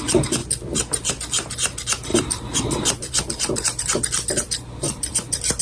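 Ashley Craig Art Deco thinning shears snipping through a dog's neck coat: a rapid, faint series of snips with a brief pause about four and a half seconds in.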